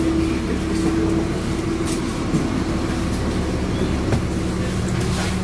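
Volvo B7LA bus running, heard from inside the cabin: a steady low rumble with a held droning tone that shifts lower about one and a half seconds in, and a few light knocks.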